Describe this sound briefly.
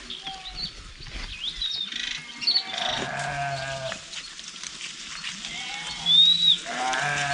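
A flock of small livestock bleating.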